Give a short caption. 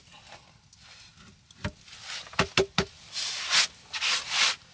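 Wood being handled: pieces of wood knocking against each other at irregular intervals.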